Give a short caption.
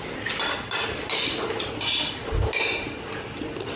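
Metal spoons clinking and scraping against plates and bowls during a meal: about a dozen light, irregular clinks.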